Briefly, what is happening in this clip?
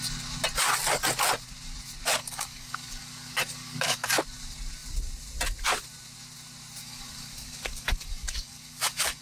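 Irregular scrapes and knocks of a tool working on hard ground, some in quick clusters, over a steady low engine hum.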